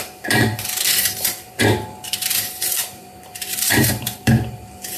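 Kitchen knife slicing through a raw onion held in the hand, with several crisp, irregular snaps as it cuts and the pieces drop into a glass food chopper bowl.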